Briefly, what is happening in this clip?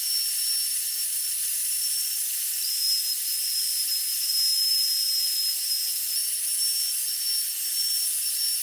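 Makita router on a Onefinity CNC machine carving particle board, with a dust-collection vacuum running: a steady high-pitched whine over a hiss.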